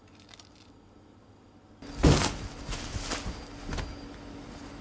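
A loud thunk about two seconds in, then a few lighter knocks, over a low steady hum.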